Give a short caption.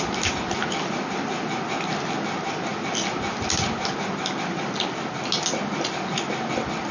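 Eating sounds: crisp papad being snapped and crunched, scattered sharp crackles, with light clinks on steel plates and bowls, over a steady background hiss.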